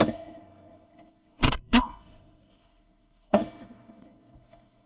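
Shotgun blasts: four shots in about three and a half seconds, the middle two close together, each trailing off in a long echo. They are follow-up shots at a wounded duck on the water.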